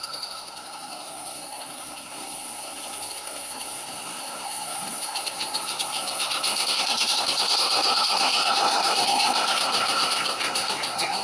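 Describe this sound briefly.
Garden-scale live steam locomotive hauling a train of small wagons past: a rapid exhaust beat and steam hiss with the wheels rattling along the track.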